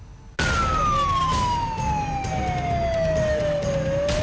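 Emergency vehicle siren wailing, starting abruptly about half a second in: its pitch falls slowly for about three and a half seconds, then begins to rise again near the end, over a steady low rumble.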